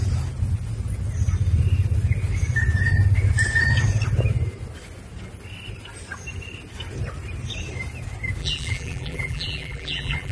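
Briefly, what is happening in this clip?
Wild birds chirping and calling.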